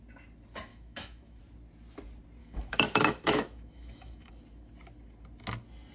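Kitchenware being handled: a few light clicks and taps, a quick run of clicks about two and a half seconds in, and one more click near the end.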